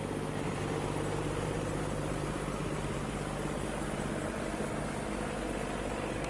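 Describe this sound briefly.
A river barge's diesel engine running steadily, a deep, even drone close by.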